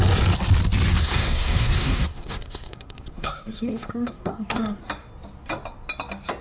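Loud rubbing and handling noise on the microphone for about two and a half seconds, then a run of light metallic clicks and clinks as a metal pipe is worked into place on a Razor MX350 electric dirt bike's steel frame.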